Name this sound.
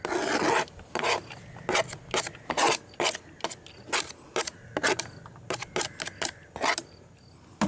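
knife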